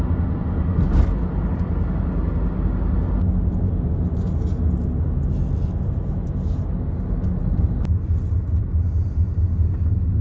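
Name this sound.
vehicle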